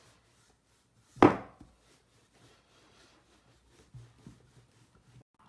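Wooden rolling pin rolling out puff pastry dough on a wooden board, faint rubbing and light taps, with one sharp wooden knock about one and a half seconds in.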